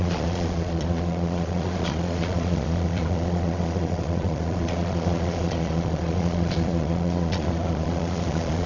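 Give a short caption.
Steady low rumble of the icebreaker CCGS Edward Cornwallis working its way through sea ice, with scattered faint clicks.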